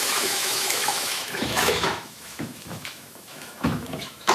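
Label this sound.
pouring water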